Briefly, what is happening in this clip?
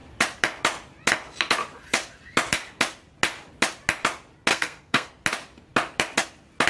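Hand hammer striking a red-hot steel machete blade on an anvil block, forging it out.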